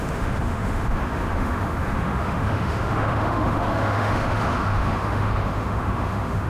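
Outdoor city street ambience: a steady low traffic rumble, with a passing vehicle that swells and fades about three and a half to four and a half seconds in.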